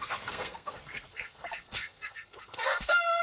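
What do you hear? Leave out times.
A flock of chickens clucking, with a rooster crowing.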